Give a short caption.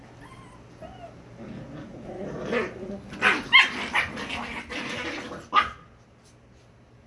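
Corgi puppies giving small whimpering calls.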